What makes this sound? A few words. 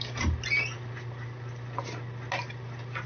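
spoon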